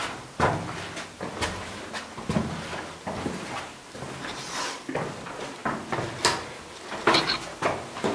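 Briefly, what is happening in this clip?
Irregular footsteps, scuffs and knocks on stone as someone moves through a narrow stone passage, mixed with camera handling knocks.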